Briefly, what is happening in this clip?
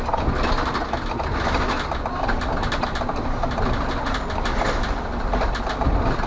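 City bus driving along a street, heard from the driver's cab: a steady low engine rumble and road noise, with many small rattles and clicks from the bodywork.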